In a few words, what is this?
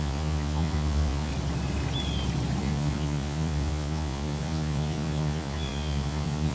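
boat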